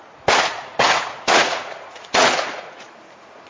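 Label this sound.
rifle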